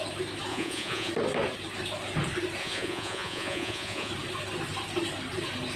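Steady rush of running water, with a nail clipper snapping through a pet turtle's claw in two sharp clicks close together about a second in, and a softer knock a second later.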